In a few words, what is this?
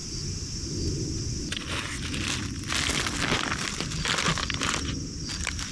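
plastic packet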